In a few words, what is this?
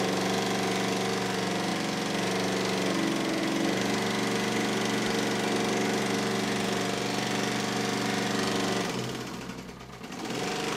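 sewing machine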